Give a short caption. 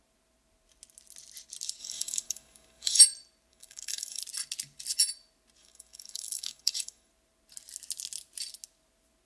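A paper cupcake liner crinkles and rustles in bursts as it is peeled back from a rice cake on a ceramic plate.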